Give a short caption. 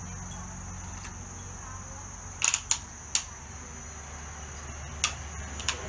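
Sharp plastic clicks and taps from a toy fire truck's ladder as it is handled, about eight in all.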